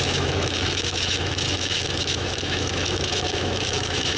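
Stick (SMAW) welding arc burning an aluminium electrode on aluminium plate during the first pass of a flat fillet weld: a steady crackling hiss over a low hum, with one sharper pop near the end.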